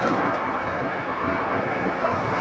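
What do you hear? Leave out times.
Construction-site ambience: a steady, noisy rumble of machinery.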